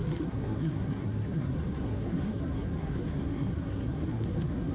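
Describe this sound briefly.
Opel Astra coupé driving at a steady speed, heard from inside the cabin: a loud, even low rumble of engine and tyres on the road.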